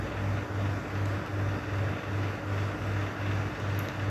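Caramelised sugar syrup bubbling in a frying pan as it is stirred with a wooden spatula, under a low hum that throbs about two and a half times a second.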